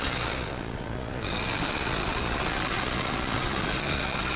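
Steady road and engine noise of a car creeping in city traffic, heard from inside the car.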